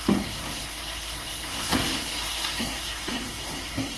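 A spatula scraping and knocking against a non-stick kadai, about six strokes, as chicken mince and potato are stirred in a little water, over a faint steady sizzle from the pan.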